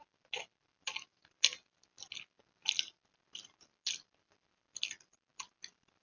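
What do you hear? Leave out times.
Close-up chewing of soft, syrup-soaked gulab jamun: a steady run of short, wet mouth clicks and smacks.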